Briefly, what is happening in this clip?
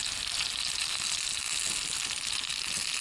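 Food frying in a pan: a steady sizzle dense with fine crackling spits.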